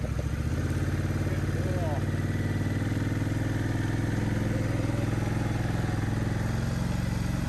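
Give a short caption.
Four-wheeler (ATV) engine running while riding a dirt trail, its note falling and picking up again several times as the rider slows and speeds up.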